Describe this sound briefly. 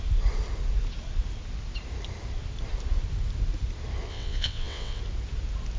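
Wind rumbling on the microphone, with a faint steady high-pitched whine and a few faint clicks as the hook is worked free of a small bass's mouth.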